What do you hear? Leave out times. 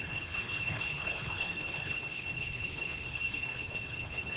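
Steady high-pitched insect drone with a constant pitch, over a low outdoor rumble.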